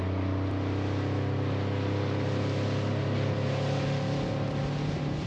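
Motorboat engine running steadily under way: an even, unchanging hum over a steady hiss.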